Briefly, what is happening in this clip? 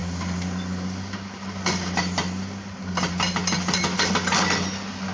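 Diesel engine of a CAT excavator running steadily under load while a hydraulic rock breaker hammers limestone in rapid, even blows, with breaks in the hammering.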